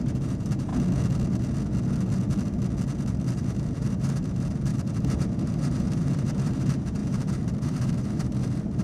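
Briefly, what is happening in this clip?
Airliner cabin noise in flight: the jet engines and the rush of air past the fuselage, heard from inside the passenger cabin as a steady, even low drone.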